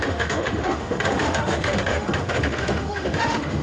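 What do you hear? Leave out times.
A row of large wooden Tibetan prayer wheels turning on their spindles, clattering and creaking in a dense run of clicks.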